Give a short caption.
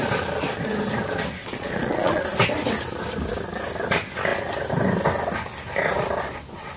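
French bulldog and her puppies play-growling in short, irregular bursts as they tussle.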